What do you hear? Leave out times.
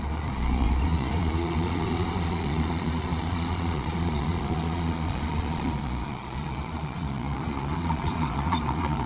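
Wheel loader's diesel engine running steadily under load as it works rock fill at the water's edge.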